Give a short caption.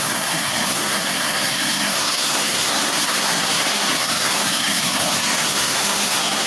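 Surf washing on the beach.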